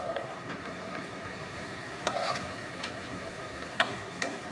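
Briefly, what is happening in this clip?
Tortilla pieces frying in hot oil in a metal saucepan: a steady sizzle, with several sharp clicks of tongs knocking against the pan.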